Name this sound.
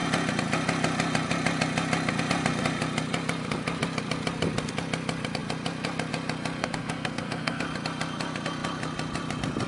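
moped engine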